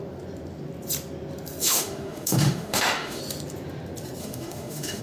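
Masking tape pulled off its roll and torn in a few short rips, then pressed down onto a subwoofer's magnet.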